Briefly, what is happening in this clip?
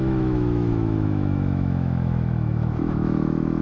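Yamaha MT-15's single-cylinder engine running through a loud exhaust while the bike is ridden.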